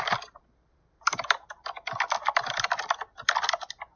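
Rapid clicking like keyboard typing, in runs of half a second to a second with brief dead-silent gaps between them.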